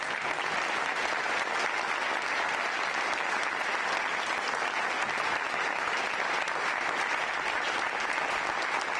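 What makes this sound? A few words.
audience applause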